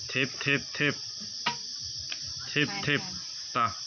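A steady, high-pitched chorus of insects runs throughout. Short voiced calls from people break in several times, and there are a couple of sharp clicks in the middle.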